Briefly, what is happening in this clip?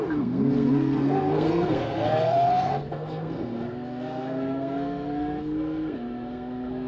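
Lamborghini Aventador SV Roadster's V12 launching hard from a standstill.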